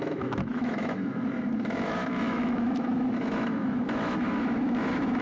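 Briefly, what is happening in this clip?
Many motorcycle engines running together in a crowded group, some revving as riders pull away.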